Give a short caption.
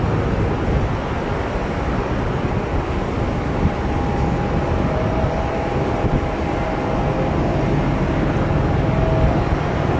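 Airbus A320's jet engines during landing and rollout.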